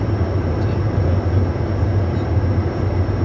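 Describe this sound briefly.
Steady flight-deck noise of a Bombardier Challenger 350 business jet on approach: air rushing past the cockpit over a strong, even low drone, with two faint steady high whines.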